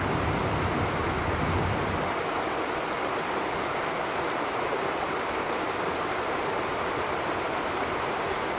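Small woodland stream spilling over a rocky cascade: a steady rush of water, with a low rumble underneath that fades out about one and a half seconds in.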